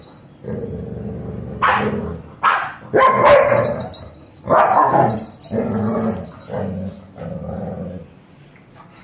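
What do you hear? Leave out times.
A French bulldog puppy and a Staffordshire bull terrier play-fighting: a run of sharp barks, about half a dozen, with low growling between them, the noise of teasing play over a toy rather than a real fight.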